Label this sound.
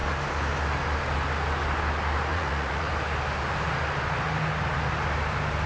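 ambient noise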